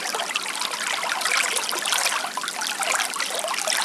Lithuania, Utena, brooklet
little brook, still unfrozen